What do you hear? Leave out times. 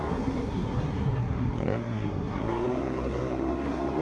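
MX1-class motocross bikes racing, their engines revving up and down continuously, several at once with overlapping pitches.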